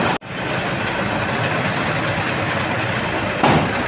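Truck engine running steadily, powering the truck-mounted crane. The sound drops out for an instant a little way in, and a single loud knock comes near the end.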